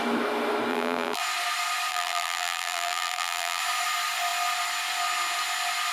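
HP ProLiant DL380 G6 rack server's fans running as it boots: a steady whir with a high whine. A brief noise right at the start, and about a second and a half in the sound changes abruptly, losing its low hum.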